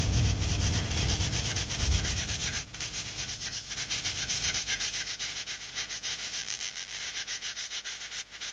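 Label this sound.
sanding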